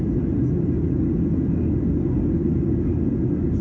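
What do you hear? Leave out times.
Steady in-flight cabin noise of a Boeing 737-900, from its CFM56-7B turbofans and the air over the fuselage: a loud, even, low rumble heard from a window seat.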